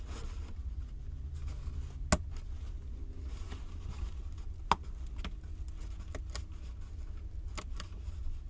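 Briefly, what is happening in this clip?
Small 3D puzzle pieces being handled and fitted together: light scraping and rustling broken by scattered sharp clicks as pieces knock against each other or are set down.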